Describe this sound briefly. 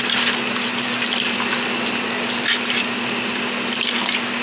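Wet squelching and clicking of a hand mixing raw chicken pieces with yogurt and chilli powder in a steel bowl: several short sharp squelches scattered through, over a steady low hum.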